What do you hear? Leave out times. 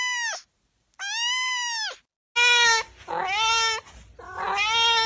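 Kitten and cat meowing.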